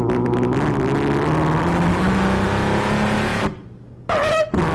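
A man's voice imitating a truck engine into a microphone: a steady engine drone that climbs slowly in pitch for about three and a half seconds, cuts off briefly, then a short rising rev before the engine drone resumes.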